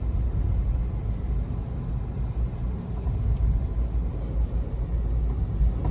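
Inside a moving car: steady low road and engine rumble from the car driving along at an even pace.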